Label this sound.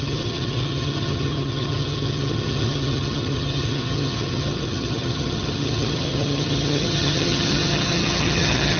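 diesel locomotive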